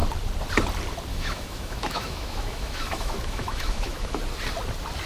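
Small waves lapping and slapping irregularly against the hull of a small boat on choppy water, with wind rumbling on the microphone.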